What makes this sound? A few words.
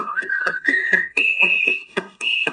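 whistling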